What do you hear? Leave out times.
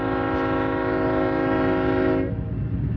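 Freight-locomotive multi-chime air horn sounding one short blast.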